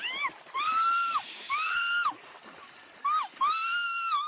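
A run of high-pitched, drawn-out squeals from a voice, about five in a row. Each one rises, holds, then falls away at the end.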